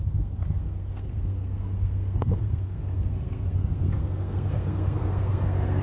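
Motor vehicle engines running with a steady low rumble, growing louder over the last couple of seconds, with one brief sharp chirp about two seconds in.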